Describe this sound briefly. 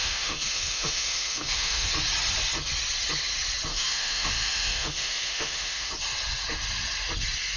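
An 1897 Baldwin narrow-gauge steam locomotive working slowly.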